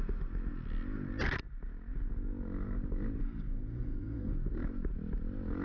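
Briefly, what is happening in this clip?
Off-road dirt bike engine revving up and down continuously under hard riding.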